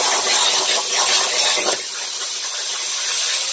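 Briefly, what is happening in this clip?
Hypertherm Powermax 45XP plasma torch cutting aluminum plate on a CNC table: a loud, steady hiss of the arc and its air.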